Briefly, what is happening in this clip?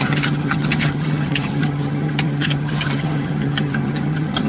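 Irregular light clicks, taps and rattles of small plastic and metal parts as the chassis of an RC buggy is handled and worked on by hand.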